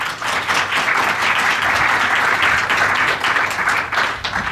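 Audience applauding: many hands clapping together, cutting off abruptly near the end.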